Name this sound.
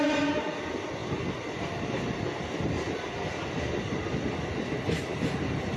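train horn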